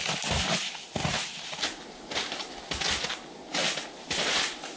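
Hiking-boot footsteps crunching on thin old snow, pine needles and twigs, loud for the first second and then fading to faint, evenly spaced steps as the walker moves away.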